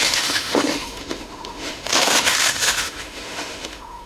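Crisp fried papad crunching, in a burst of crackly crunches at the start and another about two seconds in.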